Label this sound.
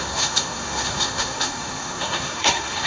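clicks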